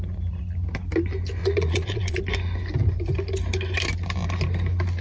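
Light clicks and knocks of a plastic water bottle being handled and its lid worked, over a steady low hum inside a car.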